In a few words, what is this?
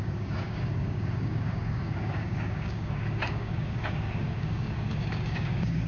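backup alarm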